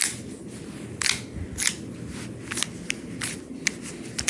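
Plastic fraction tiles pushed with a fingertip around a clear plastic tray, clicking as they slide and knock against each other: two sharp clicks in the first second and a half, then a run of lighter ticks.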